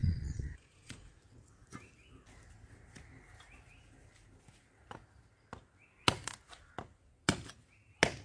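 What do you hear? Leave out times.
Curved machete chopping into a dry coconut's fibrous husk.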